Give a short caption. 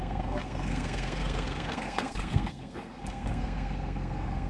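Vehicle cabin noise while driving on a rough unpaved dirt road: steady engine and tyre rumble.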